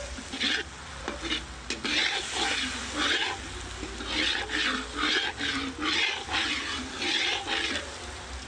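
Stirring utensil working through a pan of sizzling garlic, pineapple juice and soy sauce for humba: repeated stirring strokes, roughly one or two a second, over a steady sizzle.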